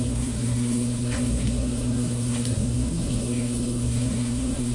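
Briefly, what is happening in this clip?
Washer and dryer running: a steady low hum with a few faint ticks.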